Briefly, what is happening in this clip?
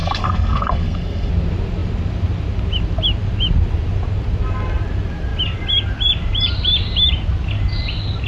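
Duckling peeping in runs of quick, high calls, with a few short bursts of water sound as it paddles.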